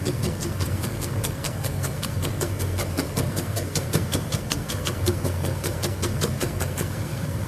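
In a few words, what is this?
felting needle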